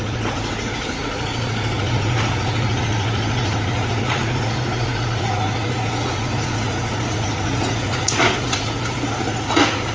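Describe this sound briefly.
Komatsu PC75UU mini excavator's diesel engine runs at a steady hum while the machine digs into an earth bank.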